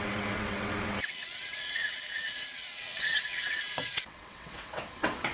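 Makita router spindle on a CNC machine running at high speed while cutting into an end-grain board: a loud high whine with hiss. It starts abruptly about a second in and cuts off about three seconds later. Before it there is a low steady hum, and near the end a few light knocks.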